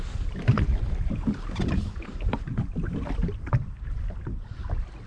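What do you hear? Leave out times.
Water slapping and lapping against the hull of a drifting jet ski, with irregular knocks and low rumbling noise throughout.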